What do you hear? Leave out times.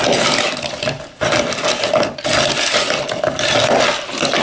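A metal spoon stirs frozen goat-milk and prickly-pear-gel cubes in a plastic jug, scraping and clinking against the cubes and the jug's sides, with a few sharper knocks. Caustic soda is being dissolved into the frozen liquids to make a lye solution for soap.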